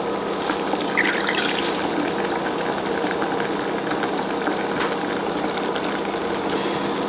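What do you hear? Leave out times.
Broth bubbling steadily in a stainless saucepan on an induction hob, over a steady hum, with a few light knocks of pans and utensils.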